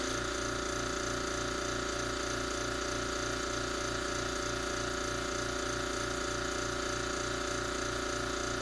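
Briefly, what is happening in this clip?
An engine idling steadily, with an even low throb and unchanging tone.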